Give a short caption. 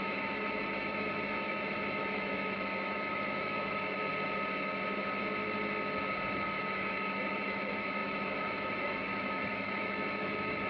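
Sailboat's inboard diesel engine running with a steady drone while the boat motors with its sails down.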